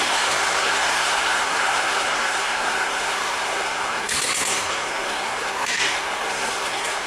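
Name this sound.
sizzling sauce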